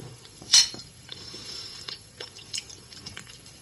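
A person chewing a mouthful of soft rice porridge, with faint wet mouth sounds and small clicks. One sharp click stands out less than a second in.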